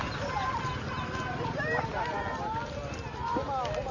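Several people talking in the background, their voices overlapping and indistinct, over a steady low rumble.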